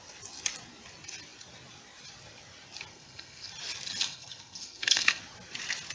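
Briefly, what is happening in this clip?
Dry twigs and plastic wrapping ribbon being handled as a bundle of three sticks is tied: faint rustling with short crinkles and clicks.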